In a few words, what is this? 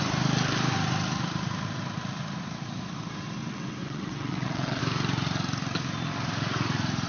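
road traffic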